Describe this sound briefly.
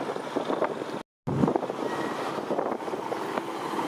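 Motorbike and tuk-tuk engines running with road rumble, heard from a moving vehicle.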